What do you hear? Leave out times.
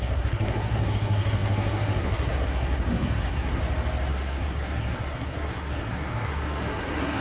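A motor vehicle's engine running.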